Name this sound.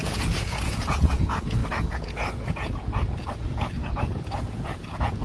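dog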